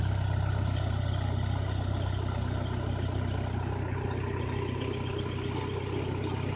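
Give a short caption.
Engine running steadily at idle.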